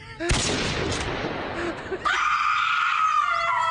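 A sudden loud bang about half a second in, dying away over a second or so. Then, from about halfway, a long, steady high-pitched sound is held to the end.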